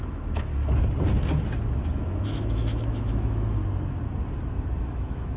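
Cab interior sound of a 2020 Toyota Hilux pickup under way: its 2.8-litre 1GD-FTV turbodiesel inline-four and the road give a steady low drone, with a few sharp clicks about half a second in.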